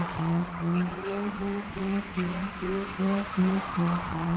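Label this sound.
car drifting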